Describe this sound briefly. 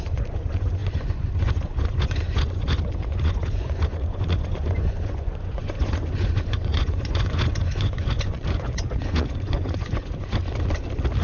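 Wheels of a dog-pulled dryland mushing rig rolling over a rough dirt trail: a steady low rumble with constant rattling and quick clicks, while a team of Siberian huskies runs ahead.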